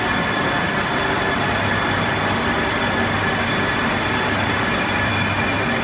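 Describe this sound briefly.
Shinkansen trains running through an underground station: an arriving train's motors whine down in pitch as it slows to a stop, over a steady rumble.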